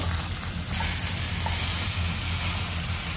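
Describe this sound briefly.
Mushrooms sizzling in a frying pan.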